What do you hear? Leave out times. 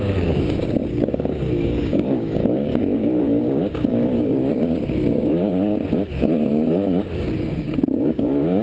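Enduro dirt bike engine revving up and down without pause as it is ridden hard over rough trail, heard close from the rider's helmet camera, with occasional knocks and scrapes.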